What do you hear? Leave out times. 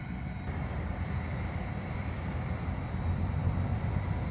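Class 740 diesel shunting locomotive's engine running as it approaches slowly, a low rumble growing gradually louder.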